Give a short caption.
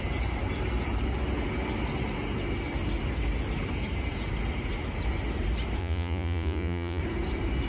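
Steady outdoor background noise: a low rumble with a faint steady high-pitched buzz above it and a few faint ticks.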